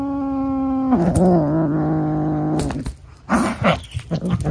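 Kitten growling in a long, drawn-out moan while clutching a toy in its mouth, the possessive 'woo-woo' of a cat guarding its prey. The moan drops lower and wavers about a second in, then breaks into shorter growls near the end as the toy is tugged away.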